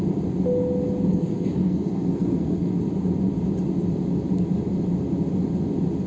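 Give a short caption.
Steady cabin rumble inside an Airbus A320 taxiing, with the engines running and a constant low hum.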